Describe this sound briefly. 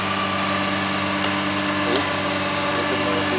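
Caterpillar high-reach demolition excavator's diesel engine running steadily, with a few sharp knocks as its attachment works at the building.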